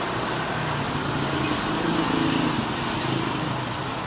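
Street traffic noise, with small motorcycle engines running among passing cars. It is a steady mix that swells slightly about two seconds in.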